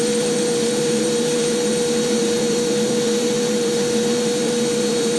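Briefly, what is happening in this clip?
Upright vacuum cleaner running steadily, its motor giving a strong whine over a rush of noise.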